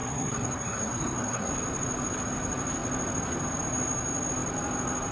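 Steady din of meat-processing machinery in a plant's production hall: an even mechanical noise with a low hum and a thin, high-pitched whine.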